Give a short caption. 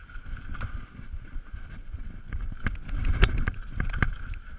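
Mountain bike descending a dirt singletrack: wind rushing on the microphone and tyres running over dirt, with a steady high buzz underneath. Sharp knocks and rattles come as the bike hits bumps.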